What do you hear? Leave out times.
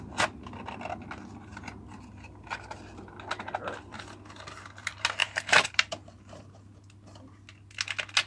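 Hands opening a toy's packaging.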